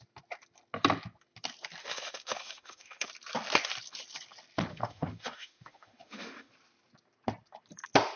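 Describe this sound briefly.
Wrapped trading card packs and their cardboard box handled on a wooden table: irregular rustling and crinkling of the wrappers, with occasional knocks as packs are set down.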